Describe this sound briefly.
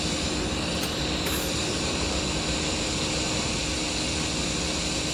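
DC lift-arc TIG welding arc from a Blue Demon BlueArc 200MSTI inverter welder at about 82 amps on a steel T-joint: a steady, even hiss with the argon shielding gas flowing.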